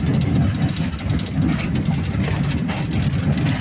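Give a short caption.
Moving bus heard from inside the cabin: a steady low rumble of engine and road noise, with a few faint rattles.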